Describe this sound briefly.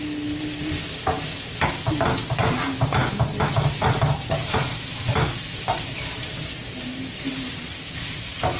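Meat, onion and zucchini sizzling in oil in a frying pan while a wooden spatula stirs them, knocking and scraping against the pan in many short clicks over a steady sizzle.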